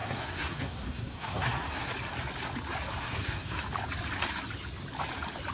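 Shallow pond water sloshing, with small scattered splashes as people wade and bend down in it, over a steady outdoor hiss.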